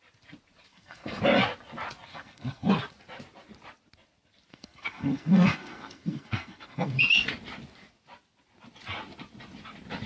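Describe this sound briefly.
A Yorkshire terrier puppy and a Norwegian elkhound play-fighting.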